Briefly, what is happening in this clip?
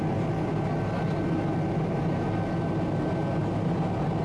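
Steady drone of engine and airflow noise heard inside the cabin of a Boeing 777 airliner climbing out after takeoff, with a faint high whine that fades in and out.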